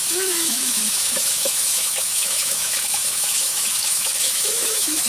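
Kitchen tap running steadily into a stainless steel sink, the stream splashing over leafy greens in a metal strainer as they are rinsed.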